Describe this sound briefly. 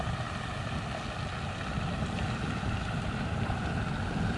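Water pouring steadily from two outlet pipes into a concrete drainage channel.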